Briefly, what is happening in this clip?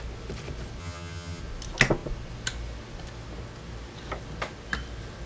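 Scattered small clicks and ticks of an Allen wrench working the action screws of a rifle's plastic stock, with hands handling the stock.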